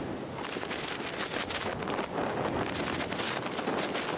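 Gusty storm wind buffeting the microphone over choppy harbour waves slapping and splashing against a stone seawall. Irregular rough gusts and splashes stand out from about half a second in.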